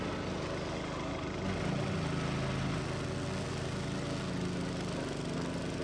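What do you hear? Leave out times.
Briggs & Stratton 344 cc single-cylinder petrol engine of a walk-behind high-grass mower running under load, its mulching blades cutting through long grass.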